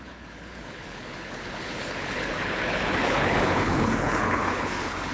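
A road vehicle passing by: tyre and engine noise swelling steadily to a peak about three seconds in, then fading away.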